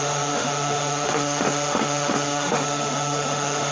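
A 3D-printed faceting machine running under automatic control: a steady electric motor hum with a few faint tones above it, and a series of about six sharp ticks in the second half as its stepper motors move the axes.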